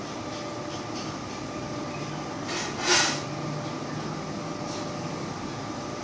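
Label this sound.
background hum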